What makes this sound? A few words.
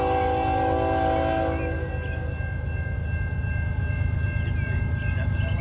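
train horn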